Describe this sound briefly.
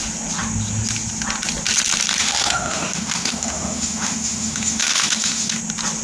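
Plastic 3x3 Rubik's cube being turned by hand.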